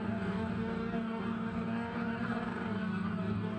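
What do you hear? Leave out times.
DJI Phantom quadcopter's electric motors and propellers running steadily in flight, heard close up from the GoPro mounted on it.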